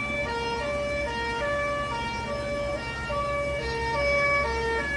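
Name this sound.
fire truck siren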